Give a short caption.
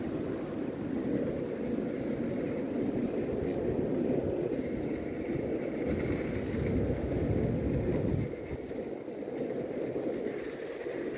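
Skateboard wheels rolling over an asphalt path, a steady rumble, with wind noise on the microphone.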